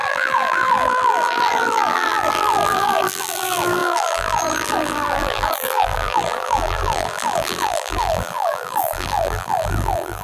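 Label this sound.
siren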